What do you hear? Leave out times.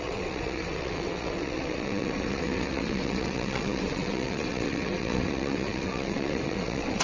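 Diesel engine of a backhoe loader running steadily. Soil and stones clatter as the bucket dumps them into the truck's steel cargo bed.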